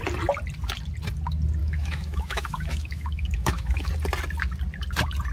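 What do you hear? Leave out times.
A hoe chopping and scraping into wet clay, with muddy water splashing and trickling in the dug hole. Scattered sharp knocks come throughout.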